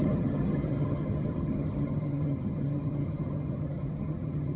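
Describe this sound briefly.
Jet airliner cabin noise during the landing rollout.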